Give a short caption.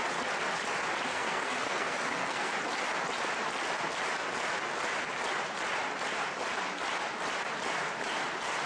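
Large concert-hall audience applauding.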